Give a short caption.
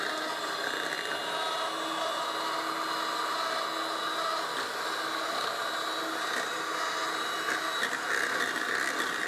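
Electric mixer beating cake batter, running steadily.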